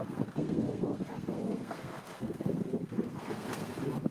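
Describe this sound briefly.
Wind buffeting the microphone in uneven gusts, over water rushing and splashing along the plastic hull of a WindRider 16 trimaran under sail.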